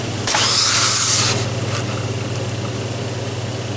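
A comic book page being turned: a brief papery rustle starts about half a second in, lasts about a second and then fades, over a low steady hum.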